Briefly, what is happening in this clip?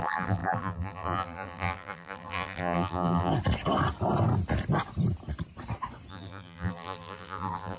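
A husky and wolf-dog pups play-wrestling: panting and short, rough vocal bursts in quick irregular succession.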